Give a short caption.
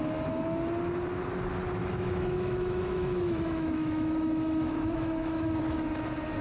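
1000cc sportbike engine at speed on a track lap, its note climbing slowly and dropping several times as the bike is shifted and throttled through corners.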